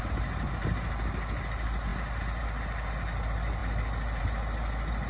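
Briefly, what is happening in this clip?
The Caterpillar diesel engine of an Ag-Chem Terra-Gator 1844 floater runs steadily throughout.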